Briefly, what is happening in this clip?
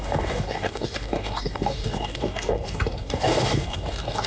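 A French bulldog eating from a bowl.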